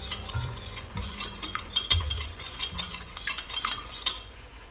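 A utensil clinking and scraping against a glass bowl as thick stir-fry sauce is scraped out of it into the pan: a run of light, irregular clinks that stops about four seconds in.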